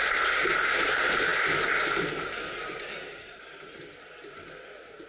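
Audience applauding in a large tent, the clapping fading out about two to three seconds in.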